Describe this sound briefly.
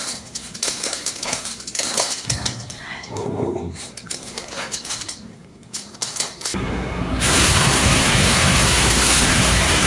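Dogs in a kitchen making a few short sounds among scattered light clicks and taps.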